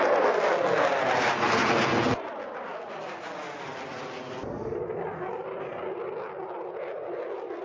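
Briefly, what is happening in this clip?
F-16 fighter jet climbing out on afterburner: loud jet noise that swirls and sweeps as the aircraft passes.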